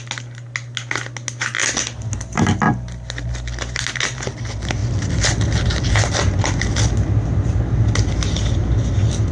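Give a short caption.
Toy packaging of plastic and cardboard crinkling and crackling in hand as a Shopkins pack is opened.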